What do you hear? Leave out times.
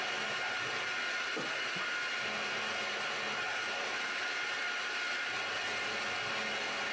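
Small CNC milling machine engraving a metal plate with a 1/8 inch center drill. The spindle runs with a steady high whine.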